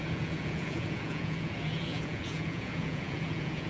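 Diesel engine of a large intercity coach running steadily at low speed as the bus pulls out and turns, a constant low drone. A short sharp click near the end.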